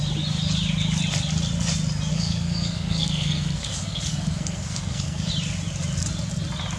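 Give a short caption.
Dry leaf litter rustling and crackling under monkeys' hands and feet.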